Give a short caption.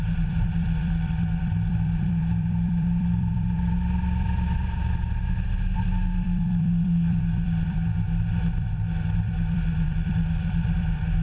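Vehicle engine running steadily while driving, with a constant hum over a low rumble.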